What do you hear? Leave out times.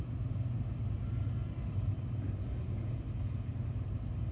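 Steady low rumble throughout.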